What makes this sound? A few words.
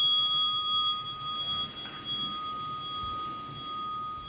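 bell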